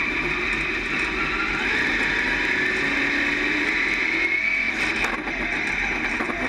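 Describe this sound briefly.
Dirt late model's V8 engine heard from inside the car at racing speed, its pitch climbing and falling again and again.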